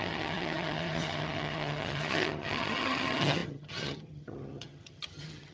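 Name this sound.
cordless drill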